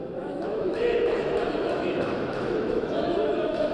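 Basketball dribbled on a hardwood gym floor, bouncing about three times a second in a reverberant sports hall, with voices around it.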